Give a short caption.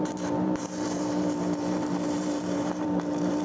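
An electric ventilation blower starts up.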